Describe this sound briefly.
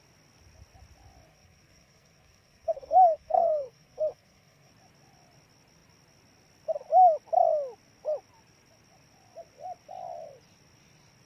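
Spotted dove cooing in short repeated phrases of a few soft, curved coos.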